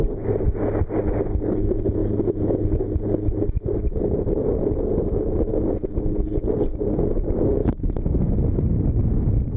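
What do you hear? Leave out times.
Loud, muffled rush of wind and water against a life-jacket-mounted camera as a kneeboarder is towed at speed behind a speedboat.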